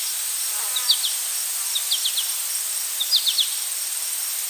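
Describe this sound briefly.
Insects calling: a steady high-pitched drone.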